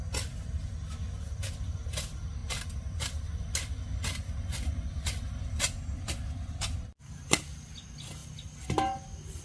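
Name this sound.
knocking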